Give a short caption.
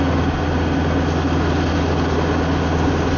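Tractor engine running steadily, driving a PTO-powered Woodland Mills WG24 stump grinder.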